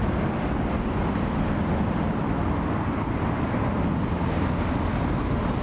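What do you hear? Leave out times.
Heavy diesel lorries pulling round a roundabout and driving past close by, over a continuous run of road traffic noise.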